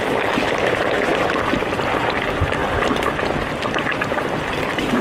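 Lentil and millet gravy with moringa leaves boiling in a clay pot: faint, steady bubbling with many small pops.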